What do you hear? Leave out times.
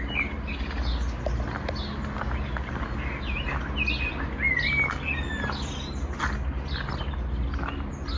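Birds chirping in short, scattered calls, some notes gliding or warbling, over a steady low rumble, with a few sharp clicks.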